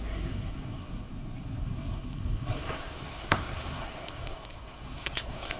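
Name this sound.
car engine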